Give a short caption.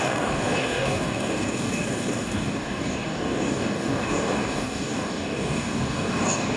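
An Airbus A320-216's CFM56 jet engines at takeoff thrust during the takeoff roll.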